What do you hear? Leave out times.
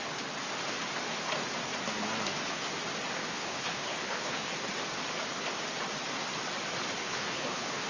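Heavy rain pouring down steadily in an even, unbroken wash of noise.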